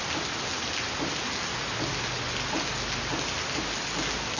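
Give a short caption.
Steady rain falling on puddled, waterlogged ground: an even hiss, with a few sharper drop hits now and then.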